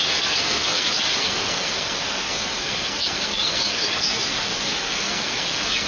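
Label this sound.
birds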